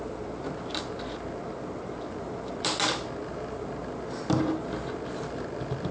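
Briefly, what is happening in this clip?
Small strong magnets clicking together and against a hard tabletop.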